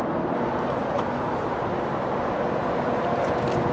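Road traffic going by: a steady rumble of car engines and tyre noise.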